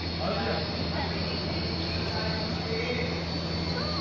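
Steady low hum under a noisy outdoor background, with faint scattered voices.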